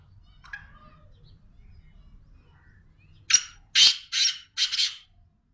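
Caged black francolin calling: a faint short note, then a harsh call of four loud, grating notes in quick succession over about a second and a half near the end.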